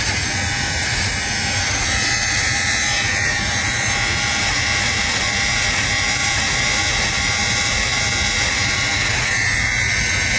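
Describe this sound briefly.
Kemei electric trimmer running with a steady buzz as its blade is worked over mustache stubble.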